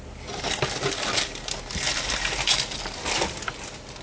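A plastic bag and small cardboard cosmetic boxes being handled: rustling and crinkling with light taps, and a single sharp click near the end.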